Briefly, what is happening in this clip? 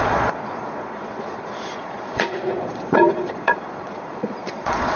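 Metal baseball bat smashing into wooden furniture.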